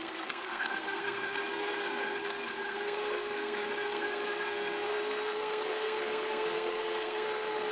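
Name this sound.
blender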